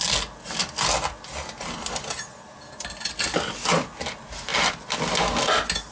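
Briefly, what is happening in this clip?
Serrated bread knife sawing back and forth through the hard crust of a dense, under-risen loaf on a wooden cutting board: a run of rasping strokes at uneven spacing.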